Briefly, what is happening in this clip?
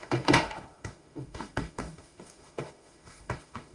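Hands patting and stretching msemen dough thin on an aluminium tray: irregular soft slaps and taps.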